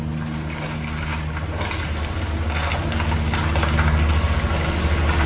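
Land Rover Series 3's 2.25-litre four-cylinder petrol engine running at low speed as the vehicle drives slowly up, growing steadily louder as it approaches.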